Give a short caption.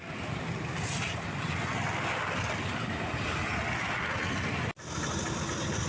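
Roadside traffic noise with vehicle horns tooting now and then.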